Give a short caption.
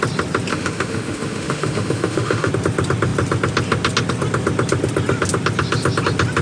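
Knife chopping on a cutting board.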